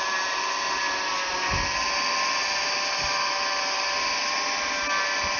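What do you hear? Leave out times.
Dremel rotary tool spinning up to a high-pitched whine and running steadily, a polishing tip held against the metal spout of a soap dispenser pump.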